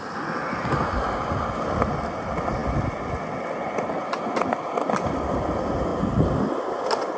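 Skateboard wheels rolling on concrete: a steady rumble and hiss, with a few sharp clacks a little past halfway. The low rumble drops away about two-thirds through.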